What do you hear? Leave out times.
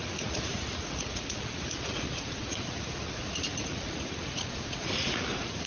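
Sparse, irregular light clicks of hand tools on metal as the slide-hammer clamp plate is bolted to the driveshaft joint, over near silence.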